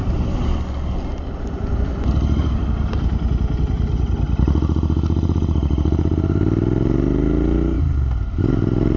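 Motorcycle engine running under load on the road. It rises in pitch as it accelerates, drops sharply at a gear change about eight seconds in, then climbs again.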